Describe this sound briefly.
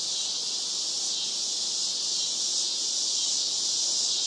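Cicadas singing in a dense chorus.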